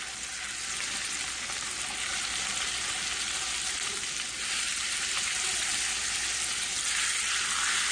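Squirrel quarters sizzling as they fry meaty side down in hot butter and olive oil in a skillet, a steady hiss with scattered small crackles. The sizzle grows louder about halfway through as more pieces are laid in the pan.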